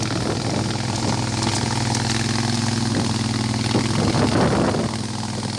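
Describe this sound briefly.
A small boat's engine running steadily at cruising speed, a constant low drone, with wind and water noise washing over it in irregular gusts.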